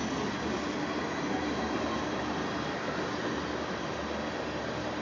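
Freight train of tank cars rolling past at speed: the steady noise of steel wheels running on the rails.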